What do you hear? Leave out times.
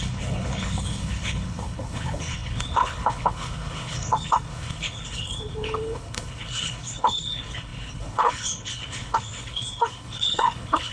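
A flock of Ayam Cemani chickens clucking: short, sharp clucks scattered irregularly, several in quick succession, over quieter high chirping calls.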